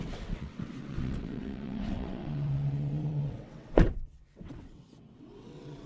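Bentley Continental GT driver's door shut with one heavy thud about three and a half seconds in. Before it there is rustling and a short electric-motor hum; after it, a quieter motor whir.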